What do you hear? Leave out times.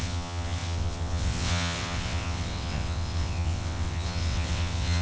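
Lakeshore ambience at dawn: a steady low rumble, with small waves lapping faintly on a pebble beach.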